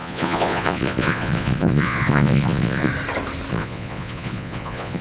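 Crows cawing a few times in short calls, over water splashing and trickling with scattered knocks.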